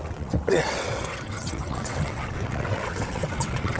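Seawater sloshing and splashing against a boat's side where a hooked fish is being pulled alongside, a steady low wash.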